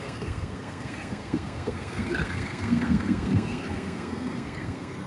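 Traffic noise heard from a moving vehicle: a steady low rumble of engines and tyres from the jammed jeepneys, cars and buses alongside.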